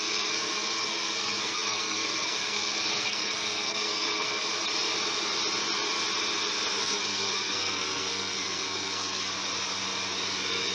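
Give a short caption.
NG NAC-9800 room air cooler switched on with a click.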